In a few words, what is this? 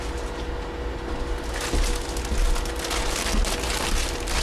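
plastic packaging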